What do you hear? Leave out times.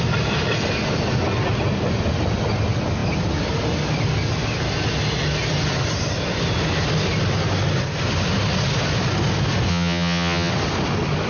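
Double-stack intermodal well cars of a freight train rolling past: a steady, loud rumble of steel wheels on rail, with faint brief wheel squeals now and then.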